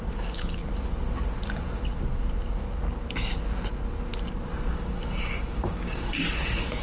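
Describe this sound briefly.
Chewing noodles, with chopsticks clicking and scraping against a ceramic plate in scattered short taps, over a faint steady hum.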